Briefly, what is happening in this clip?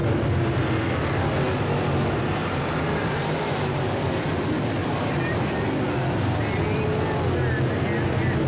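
A pack of IMCA Modified dirt-track race cars running at speed around the oval, their V8 engines making a steady, continuous drone that doesn't let up.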